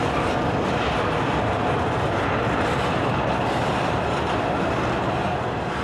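Loaded coal hopper cars of a freight train rolling past, a steady noise of steel wheels on the rails, fading out near the end.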